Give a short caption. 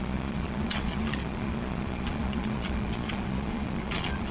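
Scattered sharp metal clicks and taps of a screwdriver and drum-brake parts as a truck's rear brake shoe is pried off its anchor. A steady low hum runs underneath.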